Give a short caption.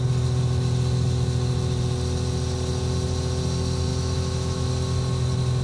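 Triumph Street Triple 765R's three-cylinder engine through an SC Project SC1-R titanium exhaust, heard onboard without wind noise.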